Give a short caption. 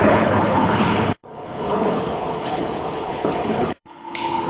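Airport terminal ambience: a steady hum with indistinct voices in the background.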